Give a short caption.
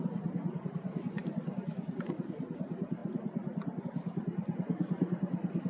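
A low engine drone with a fast, even pulse, steady throughout.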